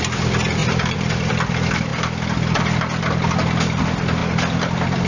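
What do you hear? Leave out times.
Vintage farm tractor engines running steadily at low speed as the tractors drive past one after another, the engine note shifting a few times as different tractors go by.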